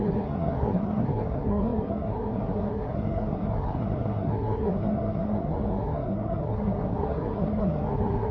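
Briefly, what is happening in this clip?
Steady drone of a tanker's engine and machinery while it is underway: an even hum with several held tones in it that does not change.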